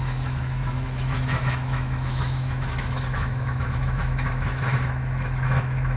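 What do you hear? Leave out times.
Pump running with a steady, even hum while water churns at the bottom of a concrete ring well.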